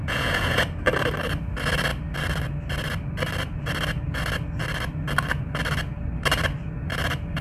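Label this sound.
spirit box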